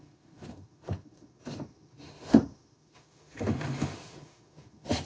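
VW Mk1 steering lock housing being slid and wiggled onto the steering column shaft, a tight fit: scattered light clicks and scrapes, with one sharper knock about two and a half seconds in and a short scraping stretch a second later.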